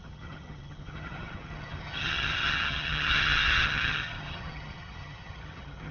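Wind rushing over the camera microphone of a paraglider circling in a thermal: a steady low buffeting rumble, with a hissing rush that swells about one and a half seconds in and dies away about four and a half seconds in as the turn brings the airflow round.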